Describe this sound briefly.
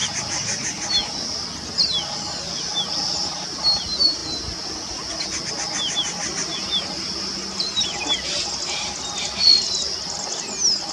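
Male crested bunting singing.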